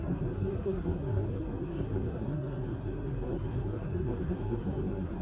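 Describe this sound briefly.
Steady hum of a standing Intercity passenger train heard from its rear end, with a constant low tone underneath.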